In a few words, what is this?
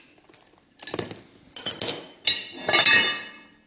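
power driver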